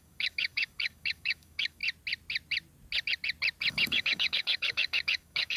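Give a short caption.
Kingfisher nestlings calling from the nest burrow.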